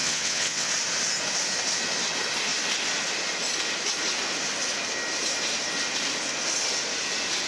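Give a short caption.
Freight cars of a Union Pacific manifest train rolling past a grade crossing, with wheels clattering over the rail joints and some wheel squeal.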